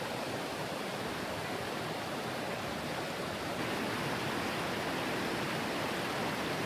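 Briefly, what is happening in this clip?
A tall waterfall, about 100 feet, in full flow, with its cascade spilling over rocks into a pool.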